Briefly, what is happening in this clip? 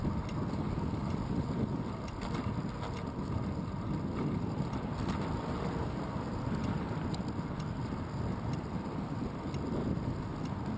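Steady wind buffeting and road rumble picked up by a handlebar-mounted GoPro Hero 2 on a bicycle riding along an asphalt road.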